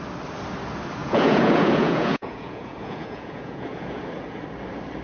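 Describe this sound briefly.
Heavy rain pouring steadily under a faint low drone.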